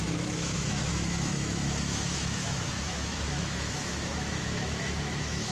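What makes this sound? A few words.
traffic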